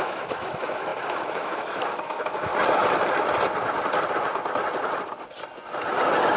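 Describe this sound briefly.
Electric motor and gear drivetrain of a 1/10-scale RC rock crawler whirring steadily as its tyres churn through loose dirt.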